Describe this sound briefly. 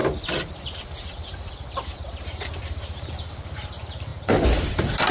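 Chickens clucking.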